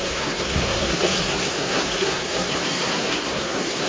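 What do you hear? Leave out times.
Creek water rushing and splashing over the screened intake box of a micro-hydro turbine, as a hand sweeps wet leaves and debris off the screen.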